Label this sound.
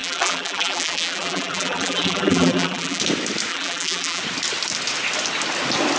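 rain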